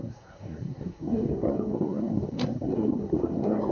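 Breeze buffeting the microphone: a low, rushing rumble that drops away briefly near the start, then returns.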